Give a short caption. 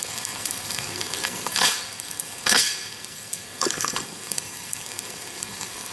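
Gunshots from a firearm.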